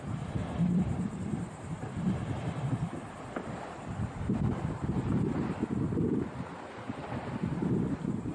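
Wind buffeting the microphone in irregular gusts over a steady wind hiss.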